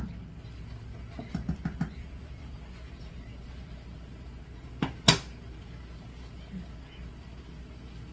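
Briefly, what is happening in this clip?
Wooden spoon stirring undercooked farfalle in a pot of boiling water.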